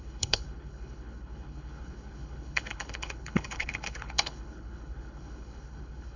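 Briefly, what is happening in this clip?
Computer mouse and keyboard.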